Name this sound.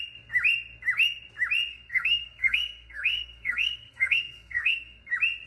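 cockatiel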